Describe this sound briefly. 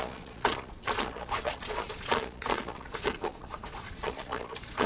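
Wet mouth noises of a man working a sip of whisky around his mouth.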